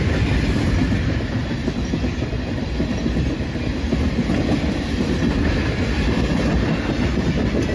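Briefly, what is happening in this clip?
Freight train cars rolling past close by: a steady heavy rumble with the rhythmic clickety-clack of wheels passing over the rail joints.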